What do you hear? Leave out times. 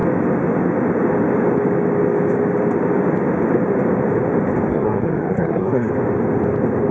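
Cabin noise of an Airbus A319 on its approach, heard from a seat over the wing: a steady rush of jet engine and airflow.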